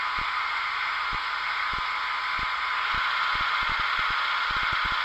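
OO-gauge model HST Class 43 power car's LokSound sound decoder playing the diesel engine idle through the model's small speaker: a steady hum, with irregular short low clicks through it.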